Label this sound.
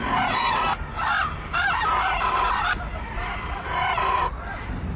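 rooster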